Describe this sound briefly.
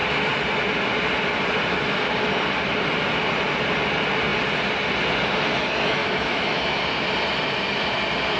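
Boeing 737-800's CFM56-7B turbofan engines running at low thrust as the airliner taxis: a steady jet whine over a broad rush.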